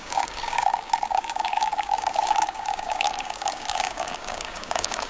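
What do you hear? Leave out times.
Hot coffee pouring in a thin steady stream from a stainless steel brewer's spout into a stainless steel cup, trickling and splashing.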